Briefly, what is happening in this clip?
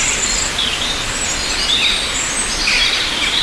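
Many small birds chirping and twittering in a busy, continuous chorus of short high calls.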